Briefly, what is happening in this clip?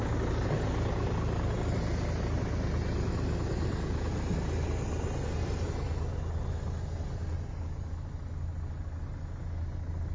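A Volvo FH12 420's 12-litre straight-six diesel idling steadily.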